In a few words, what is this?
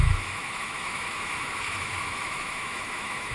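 river rapids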